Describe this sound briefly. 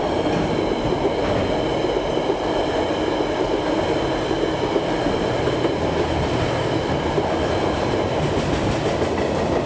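Freight train's wagons rolling steadily past, a continuous rumble and clatter with a faint high ringing above it.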